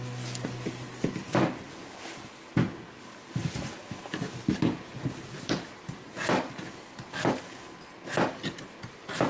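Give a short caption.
Chef's knife cutting a peeled potato into chunks on a plastic cutting board.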